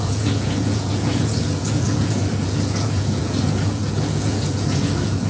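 Indesit dishwasher running its cycle: water rushing inside the machine over a steady low hum, with no error beeps.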